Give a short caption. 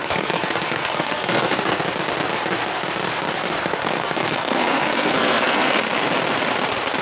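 Dense fireworks barrage.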